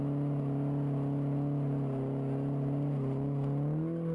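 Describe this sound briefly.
Car engine held at steady high revs while the wheels spin and smoke on loose dirt.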